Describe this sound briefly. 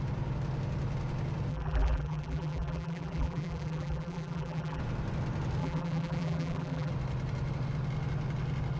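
Detroit Diesel engine of a Peterbilt 379 truck running at a steady, unchanging speed, a constant low drone.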